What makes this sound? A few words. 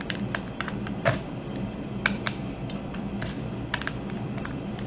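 tapping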